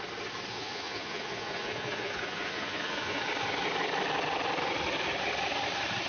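Model train rolling past close by on the layout track: a steady mechanical rumble of wheels and motor that grows louder as the cars go by, loudest about four seconds in.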